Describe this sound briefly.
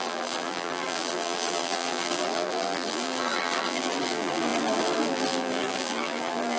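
Gas torch flame hissing steadily as it heats a metal fitting, with a faint wavering whine underneath.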